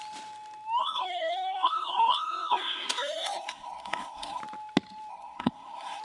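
Metal detector's audio tone holding a steady pitch, then warbling up and down for about two seconds around a second in, dropping low and gliding back up to the steady tone. Several sharp thuds of a pick striking the dirt follow in the second half.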